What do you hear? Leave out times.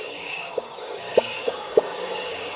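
Playing cards put down on a wooden table: a few light knocks.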